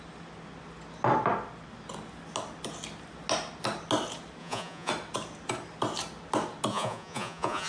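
A metal spoon clinking and scraping against a glass mixing bowl as sugar is stirred into pumpkin purée, in quick repeated strokes about two to three a second. A sharp knock about a second in is the loudest sound.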